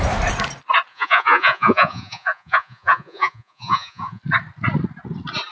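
A dog making a series of short, irregular sounds.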